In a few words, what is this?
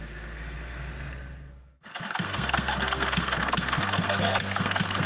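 diesel engine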